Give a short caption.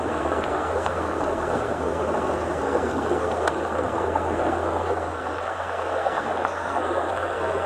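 Clear mountain stream running over stones: a steady rush of flowing water.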